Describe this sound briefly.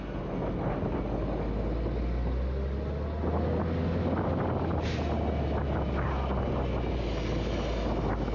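Diesel wheel loader running steadily while its bucket tips wet distillers grains into a running Supreme vertical feed mixer truck, with irregular rattles and knocks from the bucket and falling feed.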